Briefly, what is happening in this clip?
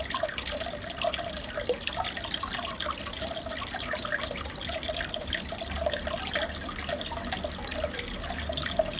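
Aquarium water trickling and bubbling steadily, with many small drips and pops over a low hum.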